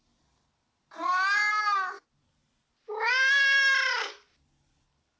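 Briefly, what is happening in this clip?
Domestic cats meowing.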